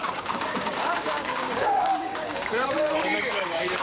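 Several people talking and calling out at once, overlapping voices of a street crowd.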